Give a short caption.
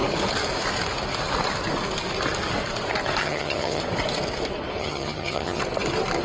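A 1/10-scale RC crawler's brushed 540 electric motor and gear drivetrain whining at low, wavering pitch, with crunching of dry leaves and rock under the tyres, the sound slowed to half speed.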